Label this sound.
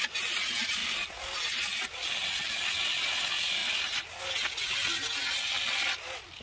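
hand tool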